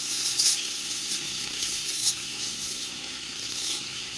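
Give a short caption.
Indistinct chatter of a crowd of spectators in an open field, with no words standing out.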